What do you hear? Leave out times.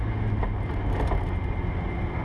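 Turbocharged Mazda Miata driven hard, heard from inside the open-top cabin: the engine revs rise and fall repeatedly with gear changes.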